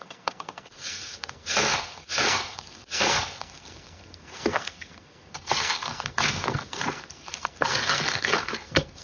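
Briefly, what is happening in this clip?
Hands squeezing and kneading slime, making many crackling, popping clicks.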